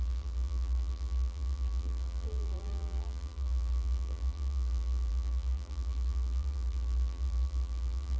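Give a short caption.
Steady low mains hum.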